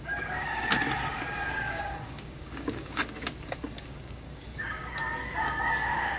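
A rooster crowing twice, each crow about two seconds long, with a few faint clicks between the crows.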